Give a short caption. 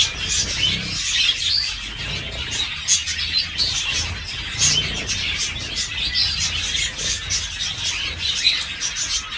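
A flock of zebra finches calling with many short, high chirps that overlap continuously, with wings fluttering as the birds bathe in a shallow tray of water.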